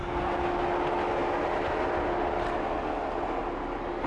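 An off-road vehicle's engine running close by as it pulls up. It is a steady sound with a held tone in it, easing slightly in the second half.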